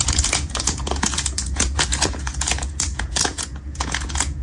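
Wrapper of a Panini Mosaic basketball card pack crinkling and tearing as it is ripped open by hand, a run of quick sharp crackles; the pack is tearing unevenly.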